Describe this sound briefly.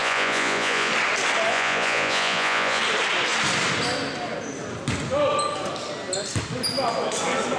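Indoor volleyball play: players shouting to one another and the ball being struck and bouncing in sharp smacks, all echoing in a large gymnasium.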